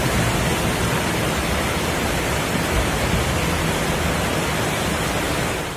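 Heavy rain pouring onto a road, a steady hiss. It fades out to a brief silence about five and a half seconds in, then returns.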